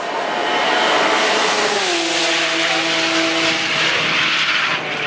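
Race car at full throttle passing close by. Its engine note drops in pitch as it goes past about two seconds in, then holds steady and fades as it draws away.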